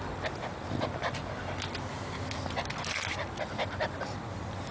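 Black chow chow puppy panting close up, with small wet mouth clicks and one louder breathy burst about three seconds in.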